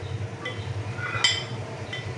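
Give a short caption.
Knife cutting set jelly in a glass dish.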